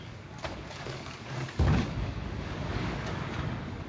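A minaret, pulled over by cables, crashes to the ground: one heavy thud about one and a half seconds in, then a rumble of falling debris that dies away.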